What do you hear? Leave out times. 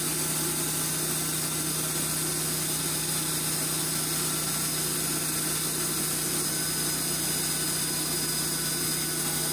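Homebuilt sawmill's engine running at a steady, even speed.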